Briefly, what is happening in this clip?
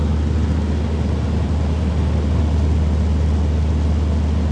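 Steady drone of a small propeller plane's engine, heard from inside the cabin, with a strong low hum and an even rushing noise over it.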